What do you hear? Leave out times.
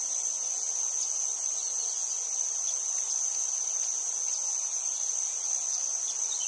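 Continuous high-pitched drone of cicadas, steady throughout.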